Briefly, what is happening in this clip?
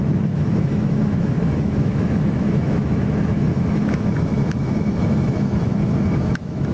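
Cabin noise aboard an Embraer ERJ-145 on final approach: a steady, loud rush of airflow and the rear-mounted turbofan engines.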